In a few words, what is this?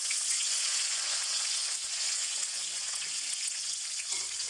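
frying food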